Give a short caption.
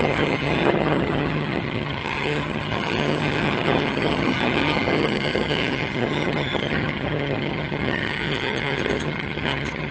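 Heavy diesel machinery running steadily.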